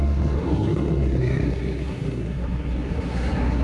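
A motor vehicle's engine running close by, swelling as it passes about a second in.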